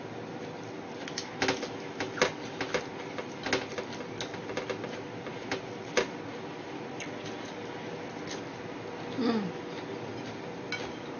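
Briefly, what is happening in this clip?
Someone eating fried fish and rice by hand: scattered clicks and scrapes of fingers and food against a plate, with chewing, over a steady low hum.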